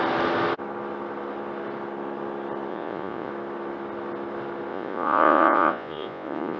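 Yamaha TMAX 500 maxiscooter's parallel-twin engine running steadily, with wind noise that cuts off suddenly about half a second in, leaving the engine's even hum. About four and a half seconds in, a brief louder surge rises in pitch and falls away.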